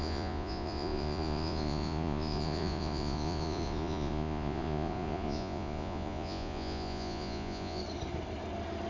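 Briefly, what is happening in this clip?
Subaru Legacy B4 RSK's 2.0-litre twin-turbo flat-four idling steadily, a low even rumble.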